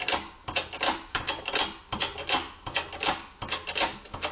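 Hydraulic shop press pressing a bearing race into a steel bearing housing: a quick, uneven run of sharp metallic clicks, about four a second.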